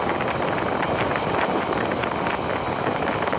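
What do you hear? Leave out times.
A passenger train running at a steady speed, heard from inside the carriage: a constant rumble and rush of running noise that never lets up.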